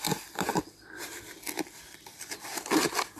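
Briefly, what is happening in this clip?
Steel spade digging a planting hole in sandy, stony soil.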